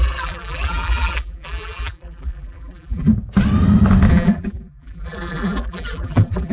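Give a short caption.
Ryobi cordless drill backing screws out of a travel-trailer window frame: two runs of motor whine.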